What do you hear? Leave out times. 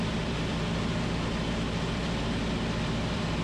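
Light single-engine propeller aircraft in cruise, heard from inside the cockpit: the engine and propeller drone steadily at a constant pitch over a steady rush of air.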